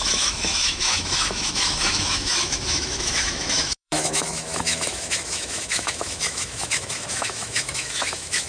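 Seasoned minced pork being squeezed and mixed by gloved hands in a stainless steel bowl, worked until it turns sticky: irregular short squelching and rubbing strokes, broken by a brief silent gap about three and a half seconds in.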